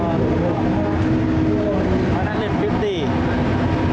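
Loud, steady din of motorcycle engines running, with voices talking over it.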